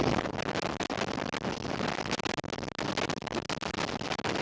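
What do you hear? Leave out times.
Strong storm wind buffeting the microphone in gusts, a loud rushing roar that surges and eases.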